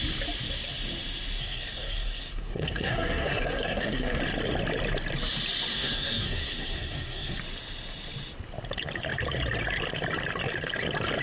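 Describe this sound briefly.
A scuba diver breathing underwater through a regulator.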